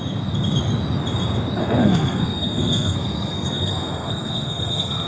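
Double-stack intermodal freight train's brakes squealing as it rolls past after an emergency stop: a steady high-pitched squeal over the rumble of the cars on the rails.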